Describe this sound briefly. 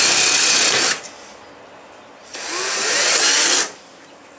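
Power drill with a 3/16-inch bit boring a row of holes through a personal watercraft's hull, the first step in cutting a slot for a cleat's connector piece. It runs in several separate spells.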